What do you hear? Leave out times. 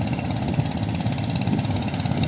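A small engine running steadily at idle, with an uneven low rumble throughout.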